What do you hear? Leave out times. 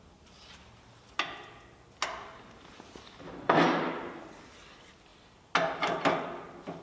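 Metal tool rest parts of a wood lathe clanking and scraping as the tool rest extension arm and tool rest are slid and seated into their holders. About five separate clanks, each ringing briefly.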